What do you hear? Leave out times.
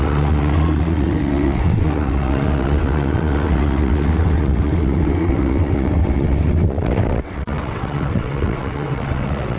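Small motorcycle engine running as the bike pulls away and rides along.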